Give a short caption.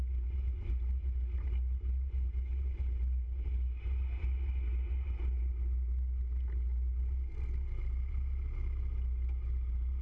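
Motorcycle riding at street speed, heard from a camera mounted on the bike itself: a steady, loud low rumble of engine and wind with no breaks.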